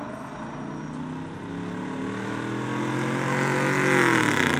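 Two pickup trucks drag racing at full throttle, their engines climbing in pitch and getting louder as they come down the strip, then dropping in pitch as they pass close by about four seconds in.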